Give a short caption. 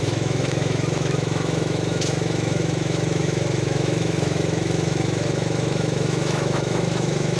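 Vehicle engines running steadily, a low even hum.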